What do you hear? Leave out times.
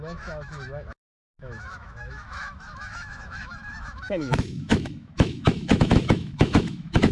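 Canada geese honking as they come in.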